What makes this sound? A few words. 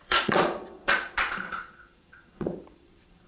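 clamp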